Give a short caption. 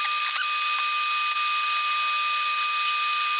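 Steady hiss and faint whine of a small fan drawing solder smoke away from the workbench.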